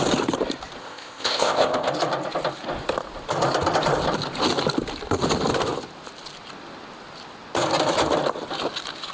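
Lumps of homemade charcoal clattering and crunching against each other and the cardboard box as they are picked through and sorted by hand, in four bursts with short pauses between. Some pieces are not fully charred and are set aside to be burned again.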